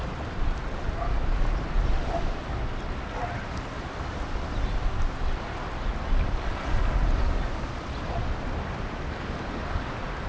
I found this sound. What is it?
Soundscapes > Nature
Storm over the harbour pt.1
Soundscape recorded at the village of Santa Maria Salina on the island of Salina. Ominous clouds loom above and cover the island's volcanoes. Thunder and strong wind are the protagonists of the recording along with the crashing of the waves on the breakwater. Sounds of cars and motorbikes can also be heard in the distance. A few turtle doves in the distance. The wind is so strong that the windscreen is not enough to protect the capsules from creating bumbs and clips (removed from the recording with as conservative an editing as possible) Recorded date: 18/06/2025 at 14:19 with: Zoom H1n with windscreen. Processing: no processing
ambience, field-recording, freesound20, italy, nature, outdoor, sea, storm, summer, thunder, waves, wind